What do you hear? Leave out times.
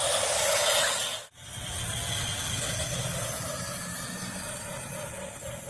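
Toy steam locomotive running along plastic track: a steady mechanical whir and hiss.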